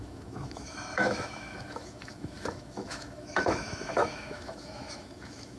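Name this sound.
spatula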